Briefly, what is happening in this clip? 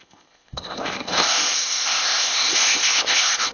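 A few faint handling clicks.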